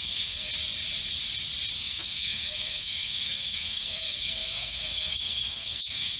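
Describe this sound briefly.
Cicadas singing in chorus: a loud, steady, high-pitched buzz with a fast pulsing texture.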